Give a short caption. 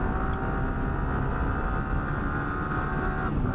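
Motorcycle engine pulling steadily in gear through traffic.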